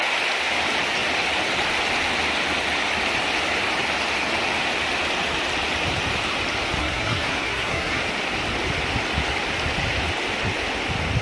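Shallow mountain river rushing steadily over stones. A few low bumps come in the second half, and the sound fades out near the end.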